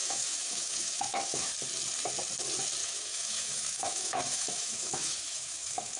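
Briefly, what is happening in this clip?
Fried cauliflower florets sizzling in hot oil in a nonstick kadai, with a steady hiss, while a wooden spatula scrapes and knocks against the pan now and then as the florets are scooped out.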